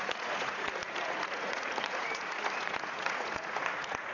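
Audience applauding: many hands clapping at once, a steady, dense clatter that does not let up.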